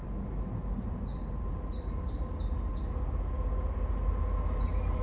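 A Class 66 diesel locomotive's two-stroke V12 engine approaching with its freight train, a steady low rumble slowly growing louder. Over it a songbird sings a quick series of repeated high chirps.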